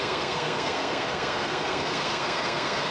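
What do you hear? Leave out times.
Boeing 747SP's four jet engines running at taxi power.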